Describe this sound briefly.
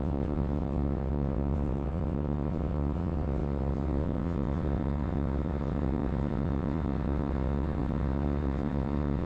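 Jet airliner cabin noise heard from a window seat over the wing in climb.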